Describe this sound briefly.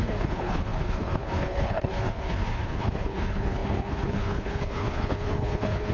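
Spec Miata's Mazda four-cylinder engine heard from inside the cockpit at racing pace.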